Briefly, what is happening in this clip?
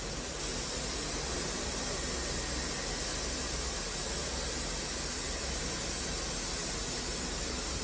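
Abrasive belt polishing machine working a spinning stainless steel pot lid: a steady grinding hiss.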